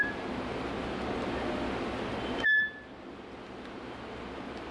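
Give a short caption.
Bench vise being turned by its steel T-bar handle, giving short high squeaks at irregular intervals, about four of them, all at the same pitch.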